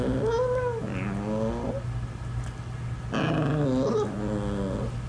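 A papillon 'talking': two spells of drawn-out vocal sounds that waver up and down in pitch, each in two parts, one near the start and one about halfway through.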